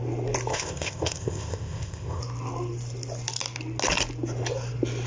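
Crispy fried chicken being pulled apart by hand and chewed: scattered crackles of the crisp coating with wet mouth chewing sounds, and a louder crunch a little after three and a half seconds in.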